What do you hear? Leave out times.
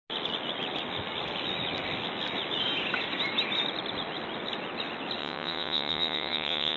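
Many short bird chirps over a faint, steady outdoor hiss on a nest-camera microphone.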